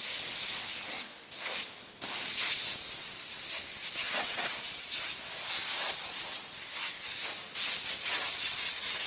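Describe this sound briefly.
Loud hissing spray in long bursts with brief pauses.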